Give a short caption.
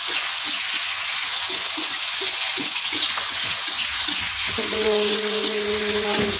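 Chopped garlic, chillies, tomato and spring onion sizzling in hot oil in a wok while a spatula stirs and scrapes them around the pan.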